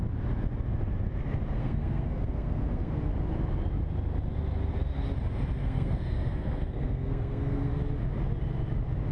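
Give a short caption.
Motorcycle riding at speed: heavy wind rumble on the microphone over the engine, whose note climbs in several short rising sweeps.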